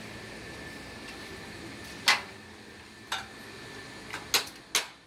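Oyster shells clacking as they are knocked together and set down on a slatted wooden table during shucking: a handful of sharp knocks from about halfway through, the loudest about two seconds in and a quick run of them near the end, over steady background noise.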